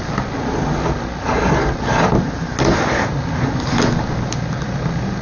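Table knife scoring white cardstock along a quilting ruler's edge: faint scraping strokes, with one sharp click about two and a half seconds in.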